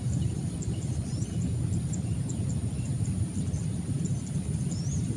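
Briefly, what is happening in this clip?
Outdoor ambience: a steady low rumble, with a few short rising bird chirps scattered through it and a thin, high, steady whine above.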